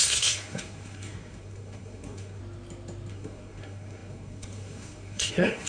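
Kitchen utensils clinking against a stainless steel bowl in a short clatter at the start and again near the end, with faint light ticks in between over a low steady hum.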